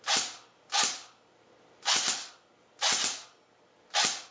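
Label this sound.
airsoft gun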